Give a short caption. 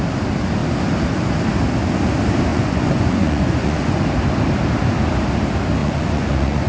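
Wind blowing on the microphone over the steady roar of big-wave surf breaking.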